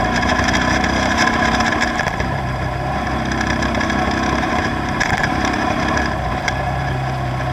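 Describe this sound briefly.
Tour boat's engine running steadily, its pitch shifting slightly now and then. Three sharp knocks stand out above it.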